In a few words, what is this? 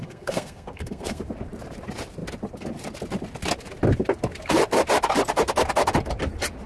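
tile work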